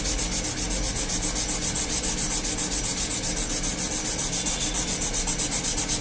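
A cotton makeup-remover pad rubbed over graphite pencil shading on drawing paper to blend it: a soft, steady rubbing of cotton on paper.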